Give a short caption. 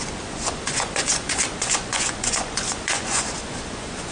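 Tarot deck being shuffled by hand: a faint, irregular run of quick card clicks and slaps as the cards are pushed through the deck.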